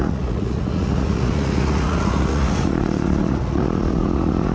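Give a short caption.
Racing vehicle engine running hard throughout, its pitch rising and falling as it accelerates and changes speed.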